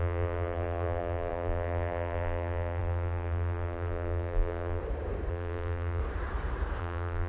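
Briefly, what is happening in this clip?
Airbus A320 airliner on final approach, its twin IAE V2500 turbofan engines heard as a steady jet rumble with a deep low drone underneath.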